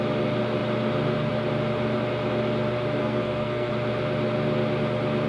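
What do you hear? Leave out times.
Steady hum with several held tones over an even hiss, unchanging throughout; no clicks or snips stand out.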